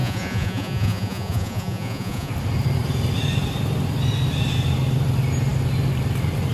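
Outdoor ambience: a steady low hum, with a few faint high chirps around the middle.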